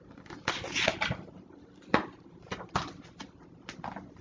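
Paper rustling as the large pages of a picture book are turned: a series of short swishes and crisp flaps.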